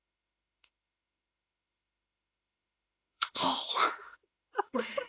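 Dead silence for about three and a half seconds, then a woman's sudden burst of laughter followed by shorter laughs.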